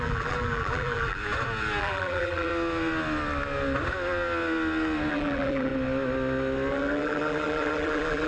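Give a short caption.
Mercedes Formula One car's engine heard from the cockpit.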